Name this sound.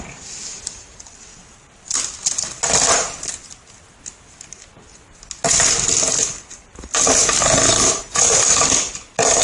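rustling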